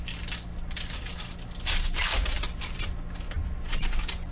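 Foil wrapper of a trading-card pack being torn open and crinkled by hand, in short crackling bursts, the loudest about two seconds in.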